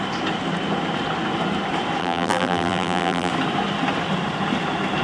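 Heavy thunderstorm rain pouring down in a steady, dense hiss, with a few sharp ticks.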